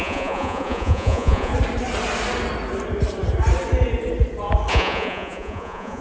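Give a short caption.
A dog running on rubber floor matting, its paws making a quick run of dull thumps as it goes out to fetch a dumbbell and comes back.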